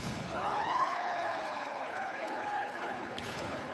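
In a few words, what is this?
volleyball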